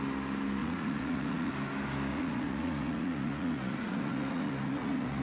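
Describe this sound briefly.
A Great Western Railway Class 800 Intercity Express train running past a platform: wheel and running noise with several thin, squealing tones.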